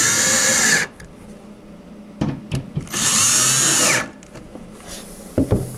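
Cordless drill driving two screws in turn, a run of about a second each, about three seconds apart, with the motor's pitch bending as each screw seats. The screws tighten the top panel of a particleboard shelf unit; a few light knocks come between the runs.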